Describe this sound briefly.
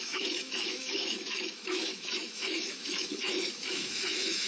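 Cow being milked by hand into a plastic bucket.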